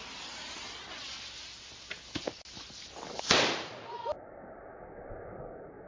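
A firework fizzing, with a few sharp pops and then one loud bang about three seconds in, giving off blue smoke. After that the sound turns dull and muffled.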